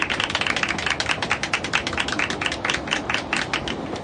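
A small group of people applauding: quick, overlapping handclaps.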